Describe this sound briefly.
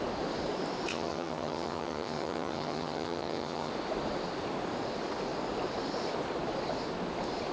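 Steady rushing of a shallow mountain stream running over rocks.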